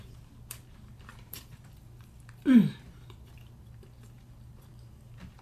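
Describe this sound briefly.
A person chewing a mouthful of hard-boiled egg, with faint wet mouth clicks.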